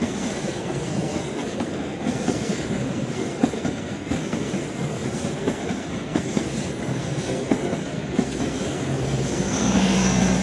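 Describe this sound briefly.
Diesel locomotive CC 206 sounds its multi-tone horn in two blasts.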